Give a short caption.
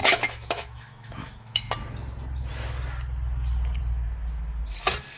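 Metal clinks and scrapes as a perforated end baffle is worked loose and pulled out of a Triumph Bobber's silencer, with a few short ringing chinks of metal later on.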